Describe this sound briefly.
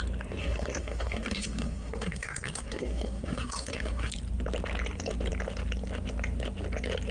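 Close-miked chewing of chewy tapioca pearls from bubble tea: a dense run of small, wet clicks and squishes, over a steady low hum.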